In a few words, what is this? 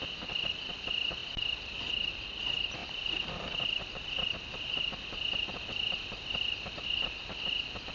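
cricket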